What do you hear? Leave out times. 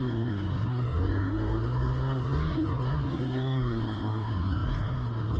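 Yamaha TT-R125's single-cylinder four-stroke engine under hard riding.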